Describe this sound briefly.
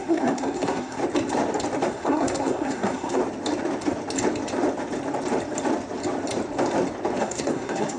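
Beko WMB81445L front-loading washing machine turning its drum during the main wash: steady motor whir with wet laundry churning and clicking inside the drum.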